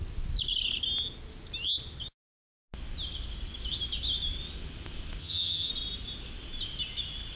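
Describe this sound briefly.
Small songbirds singing in short, high chirping phrases over a low steady rumble from a trail camera's built-in microphone.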